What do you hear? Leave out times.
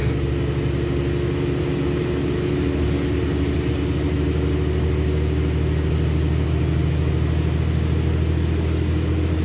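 LiAZ-6213.65 articulated city bus heard from inside the cabin while driving: a steady low rumble with an engine and drivetrain whine that climbs slowly in pitch as the bus gathers speed.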